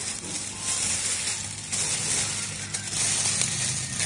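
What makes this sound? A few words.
aluminium foil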